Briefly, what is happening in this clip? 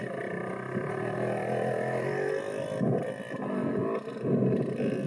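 Dirt bike engine running with a steady note.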